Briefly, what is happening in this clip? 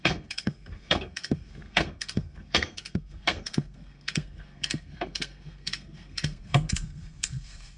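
Ratchet wrench working loose the oil drain plug on a tractor's rear axle final drive: a few heavy knocks.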